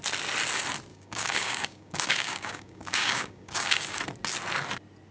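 Blue plastic butter knife spreading butter across crisp toast: six scraping strokes, each about half a second long, with short gaps between them.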